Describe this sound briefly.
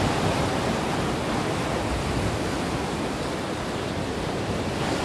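Sea waves breaking and washing over a shore of rounded stones.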